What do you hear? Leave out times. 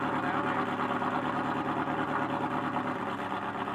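Ferrari F40's twin-turbo V8 idling steadily through what is thought to be a non-stock exhaust.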